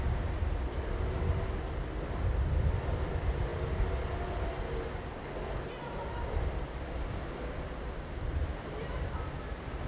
Friedrichspl., Mannheim, Deutschland - Kasimir Malewitsch walk, eight red rectangles
traffic, construction site noise Kunsthalle Mannheim
Mannheim, Germany, 31 July 2017